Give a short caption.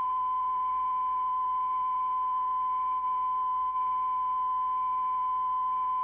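Steady 1 kHz line-up test tone sent with SMPTE colour bars on a broadcast feed, one unbroken pitch.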